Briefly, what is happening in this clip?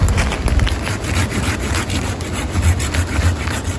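Hand saw cutting through the green trunk of a small Sydney golden wattle (Acacia longifolia) near its base, in repeated back-and-forth strokes.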